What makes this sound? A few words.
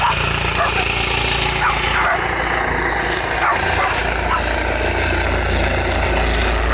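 helicopter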